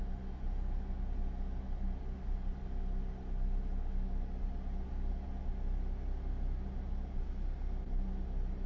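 Single-engine light aircraft's piston engine and propeller running steadily in flight: an even, unchanging drone heard inside the cockpit.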